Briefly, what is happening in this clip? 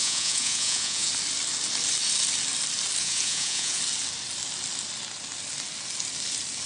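Turkey wings sizzling on the grate of a charcoal Weber kettle grill as barbecue sauce is brushed on: a steady hiss that swells and eases.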